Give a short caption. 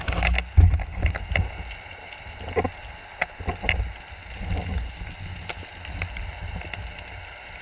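Underwater sound heard through a camera's waterproof housing: a steady hiss with scattered small clicks.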